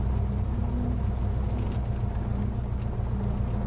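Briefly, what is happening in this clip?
Cessna light aircraft's piston engine and propeller heard from inside the cabin, running at low power while taxiing.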